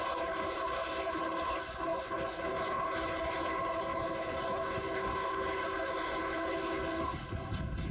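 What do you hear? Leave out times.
CSX diesel freight locomotive's multi-note air horn. It sounds a long blast.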